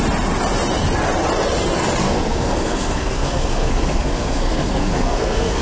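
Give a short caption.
A train of empty coal hopper cars rolling past close by, its steel wheels running over the rails with a steady, loud noise.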